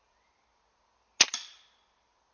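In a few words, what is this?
air rifle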